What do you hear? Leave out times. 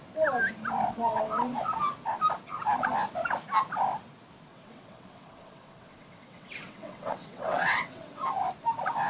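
Young Australian magpie singing a long, varied warble of quick gliding chirps and twitters, in several runs broken by short pauses.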